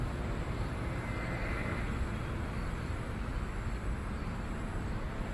五結鄉二結村, Yilan County - Traffic Sound
In front of the Rail, Birds, Traffic Sound, Trains traveling through
Sony PCM D50+ Soundman OKM II
25 July 2014, 18:36